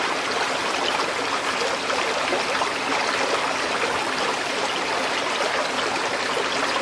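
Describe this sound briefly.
Shallow creek water flowing steadily over a stony bed, a continuous even trickling rush.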